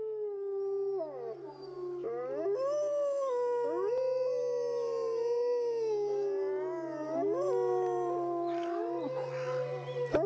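Wolves howling in chorus: several long, overlapping howls at different pitches, each rising and falling slowly, over a steady low hum. A single sharp click comes shortly before the end.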